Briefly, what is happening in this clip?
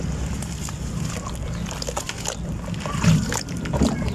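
Handfuls of soft, dusty red dirt crumbling and dropping into a basin of water, with irregular splashes, sloshing and gritty crackles as the hands break up the clumps.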